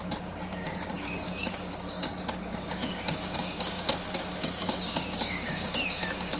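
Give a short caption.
Wire whisk beating egg yolks in a glass bowl, its wires ticking rapidly against the glass, while hot milk is drizzled in to temper the yolks.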